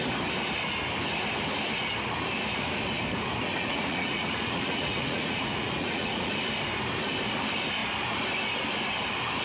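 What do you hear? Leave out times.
WAP-4 electric locomotive and a long rake of LHB passenger coaches passing at speed.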